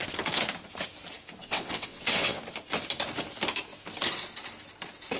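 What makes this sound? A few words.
shovel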